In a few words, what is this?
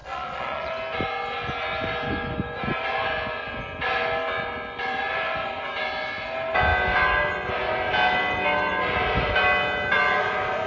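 church bell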